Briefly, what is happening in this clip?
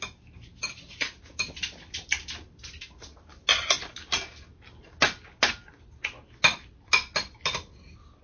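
Metal chopsticks and a metal spoon clicking and clinking against ceramic bowls and plates, in many light, irregular taps.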